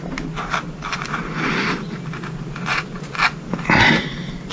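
A metal sculpting tool scraping and pressing into a strip of sculpting wax on a wooden board, faint scratches and light ticks, with one louder tap about four seconds in.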